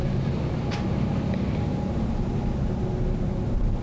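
A steady low mechanical drone with a short click about a second in.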